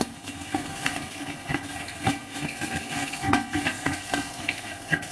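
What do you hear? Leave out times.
Electric arc welding on the thin 3 mm high-tensile steel of an LPG gas cylinder.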